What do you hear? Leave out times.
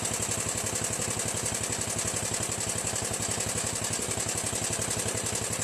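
Murray Select 13.5 riding mower engine running.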